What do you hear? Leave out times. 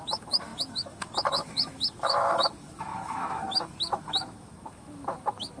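Newly hatched chicks peeping.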